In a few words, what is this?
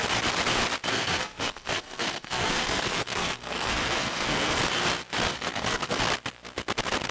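radio static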